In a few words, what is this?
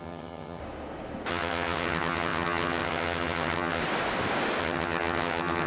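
steam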